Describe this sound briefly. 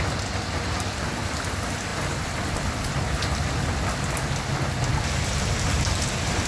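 Torrential rain pouring steadily onto a flooded street, with drops splashing on the water and hard surfaces. Low rumbles swell in and out now and then.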